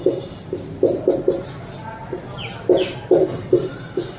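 Marker pen writing on a whiteboard: a run of short, faint strokes and taps, with a couple of brief squeaks of the tip past the middle.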